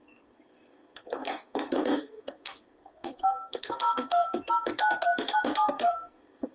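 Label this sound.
telephone keypad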